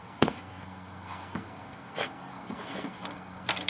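Knocks and clunks of a person climbing into the seat of a small garden tractor: one sharp knock about half a second in, a duller thump around two seconds and a few quick clacks near the end, over a steady low hum.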